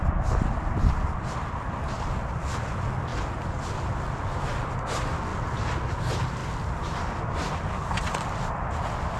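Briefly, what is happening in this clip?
Scattered knocks and rustles from a handheld camera being moved about, with footsteps on grass, over a steady low outdoor background.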